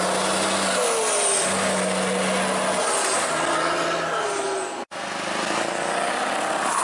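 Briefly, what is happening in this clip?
Heavy trucks driving slowly past: diesel engines running.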